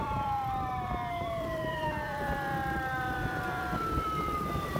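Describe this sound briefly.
Several police motorcycle sirens sounding together in overlapping wails that rise sharply and fall away slowly.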